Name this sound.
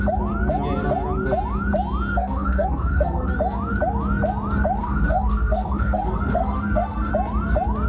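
siren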